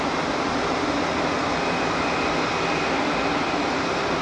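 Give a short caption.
Airbus A330-300 airliner's twin jet engines, a loud steady rush with faint steady tones, as it lands and rolls out on the runway.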